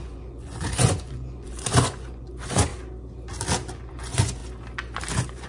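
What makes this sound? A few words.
knife chopping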